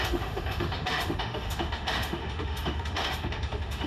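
New Holland single-cylinder hit-and-miss engine coasting down without firing, its throttle at zero so the governor holds the intake valve shut. The valve gear and governor clatter with a sharper click about once a second, spaced slowly wider as the flywheels lose speed.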